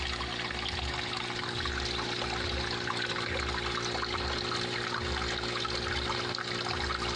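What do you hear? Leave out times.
Water running and trickling steadily into a goldfish pond, with a steady low hum underneath.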